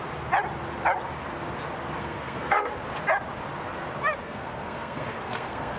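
A dog barking in short, sharp barks and yips, about six in all and irregularly spaced. The last, a little past the middle, is a clearer pitched yip.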